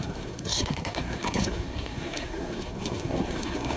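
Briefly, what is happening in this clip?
A bicycle riding over leaf-strewn ground and pavement: a steady rushing noise of tyres and movement.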